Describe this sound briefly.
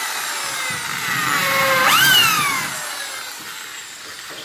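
Electric drill boring small pilot holes into wood.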